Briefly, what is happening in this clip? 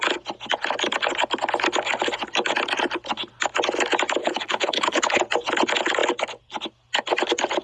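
Fast typing on a keyboard.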